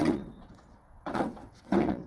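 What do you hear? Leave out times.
A door being worked open: an irregular series of about seven knocks, each with a short scraping rattle.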